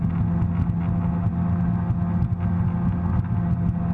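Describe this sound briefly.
Sea-Doo personal watercraft engine running at speed.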